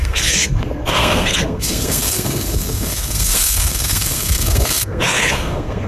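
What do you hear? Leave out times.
Cape cobra hissing in a series of short, sharp bursts while reared with its hood spread, the defensive hiss of a cobra facing a mongoose.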